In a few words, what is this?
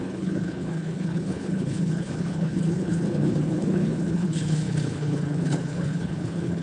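engine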